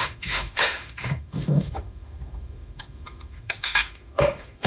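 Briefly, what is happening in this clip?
A spatula stirring shredded cabbage and mayonnaise dressing in a plastic mixing bowl, with irregular knocks and clicks against the bowl and a glass measuring cup.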